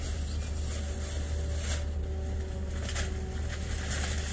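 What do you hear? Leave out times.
Leaves and a plastic bag rustling, with a few sharp snaps and clicks as lychees are picked from the tree, over a steady low hum.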